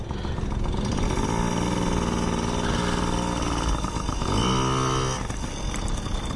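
Dirt bike engine revving up and holding at a steady pitch, twice: once about a second in, and again near the end, as the bike pulls away at low speed.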